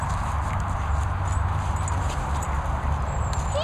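Steady low rumble of wind buffeting the microphone. Near the end comes a short call that rises and falls in pitch.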